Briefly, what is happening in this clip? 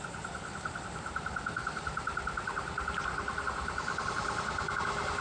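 Insects chirping in a steady pulsing trill.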